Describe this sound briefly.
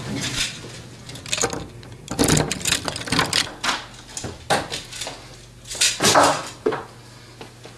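A steady low hum stops early on, giving way to scattered clicks and knocks of a room door being handled and footsteps.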